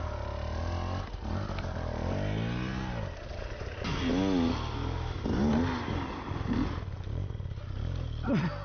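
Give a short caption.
Stark Varg electric motorcycle's motor whining.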